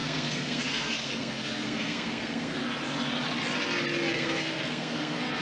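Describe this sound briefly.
NASCAR Winston Cup stock cars' V8 engines running at speed around the road course, heard as a steady, layered engine drone.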